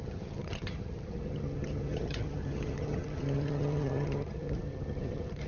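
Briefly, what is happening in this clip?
Mercury Verado 350 hp outboard running hard at planing speed, over the heavy rush of water and wind past the hull.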